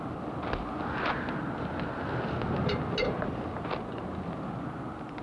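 A small campfire crackling, with a handful of sharp snaps scattered over a steady outdoor hiss.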